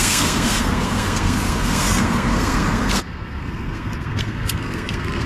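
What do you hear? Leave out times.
Steady hum of road traffic with nylon rustling as camping gear is packed into a rucksack.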